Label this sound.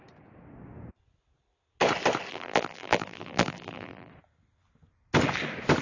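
gun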